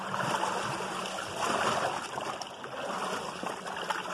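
Muddy water sloshing and splashing in a stone tannery vat as wet hides are kneaded and turned by hand, with louder swells about half a second and two seconds in.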